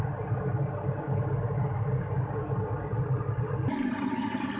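Steady low mechanical hum, its tone changing abruptly about four seconds in.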